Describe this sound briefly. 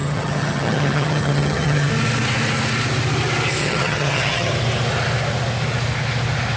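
MARC commuter train of double-deck coaches rolling past at close range, its wheels squealing high-pitched over the rumble of the cars.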